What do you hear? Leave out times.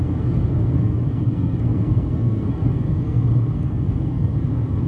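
Steady low rumble of a car driving, heard from inside the cabin: engine and tyre-on-road noise at an even level.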